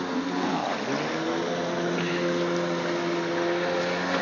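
A boat engine running at a steady pitch, dipping briefly and coming back up about a second in.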